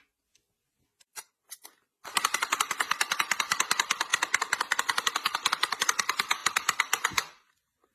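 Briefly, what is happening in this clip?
Reusable pet-hair roller rolled back and forth over fabric.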